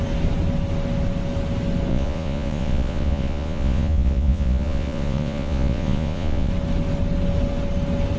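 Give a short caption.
Volvo B7RLE single-deck bus heard from inside the saloon while cruising at steady speed: a low engine and road rumble with a steady high whine from its ZF automatic gearbox, which is loud on this bus.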